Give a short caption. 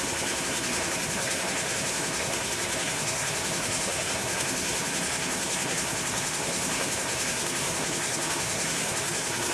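A steady mechanical hum, like an engine idling, made of several low held tones under a constant hiss.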